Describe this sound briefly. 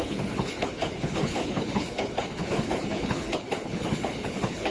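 A long rake of GB Railfreight JNA open box wagons rolling past at close range behind a Class 66 freight locomotive. The wheels clatter over the rail joints in a fast, continuous clickety-clack, with body rattle over a low rumble.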